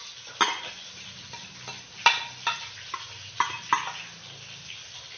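Stainless-steel bowl knocking and scraping against a ceramic plate as chopped onion and chili are tipped and shaken out of it: a series of sharp, uneven clinks, about a dozen in all.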